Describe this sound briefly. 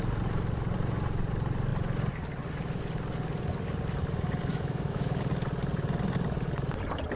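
Outboard motor running as a small aluminium jon boat moves along a river, with water rushing and splashing at the hull.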